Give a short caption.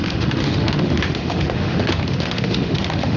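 Dense, steady crackling and hiss over a low rumble, without pauses.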